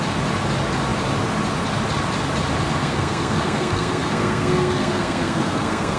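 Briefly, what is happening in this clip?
Steady room tone of a large hall: an even hiss with a low hum and a faint steady tone, unchanging throughout.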